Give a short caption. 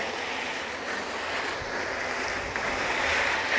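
Tractor-mounted, PTO-driven three-point concrete mixer turning a wet batch of gravel, cement and sand: a steady sloshing, rushing churn that swells and fades as the mix tumbles in the drum, with the compact tractor's diesel engine running underneath.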